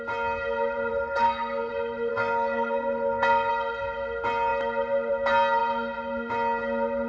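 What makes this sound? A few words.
church bell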